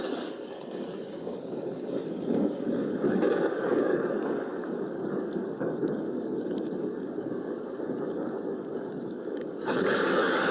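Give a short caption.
Thunderstorm: continuous rumbling thunder.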